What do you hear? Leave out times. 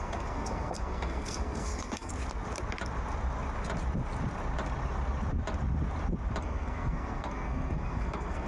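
Windshield wipers of a Volvo XC90 sweeping wet glass, set off automatically by the rain sensor as water runs down the windshield. This plays over a steady low rumble, with scattered sharp ticks.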